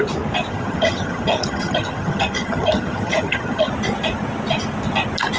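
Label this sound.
clock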